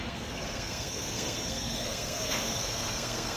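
Steady mechanical background noise, with one faint knock about two and a half seconds in.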